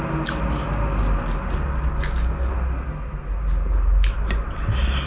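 A person chewing a mouthful of food with lips closed, with a few sharp wet clicks and smacks, over a steady low rumble.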